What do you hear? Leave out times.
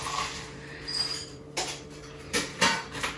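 A few light knocks and clicks over a steady low hum.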